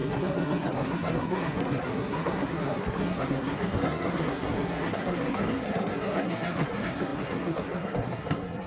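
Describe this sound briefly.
Steam locomotive and its coaches passing close by, wheels rumbling and clattering over the rail joints.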